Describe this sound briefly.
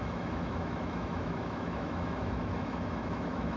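Steady drone of road vehicle engines idling.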